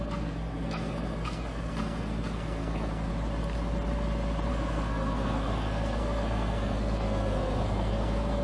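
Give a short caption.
Portable cement mixer running: a steady motor hum with the rumble of concrete tumbling in the drum and a few scattered knocks.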